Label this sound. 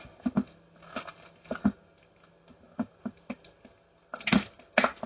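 dough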